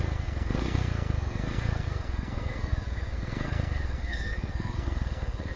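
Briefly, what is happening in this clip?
Motorcycle engine running steadily on the move, mixed with wind buffeting the phone's microphone as a low rumble.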